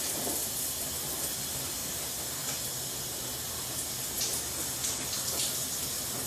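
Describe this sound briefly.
Shower running: a steady hiss of water spray.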